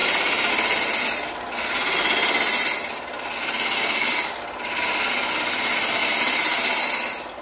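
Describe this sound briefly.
Wood lathe with a gouge cutting a spinning wooden bowl.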